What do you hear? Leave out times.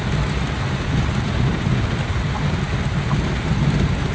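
Heavy tropical rain drumming steadily on the roof and windshield of a moving 4x4, heard from inside the cab over a low, steady rumble from the vehicle.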